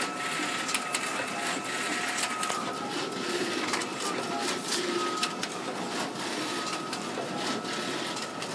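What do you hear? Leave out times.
Ricoh C751EX colour production printer running a continuous print job, feeding sheet after sheet through to its output tray: a steady mechanical running sound with frequent quick clicks and two steady tones.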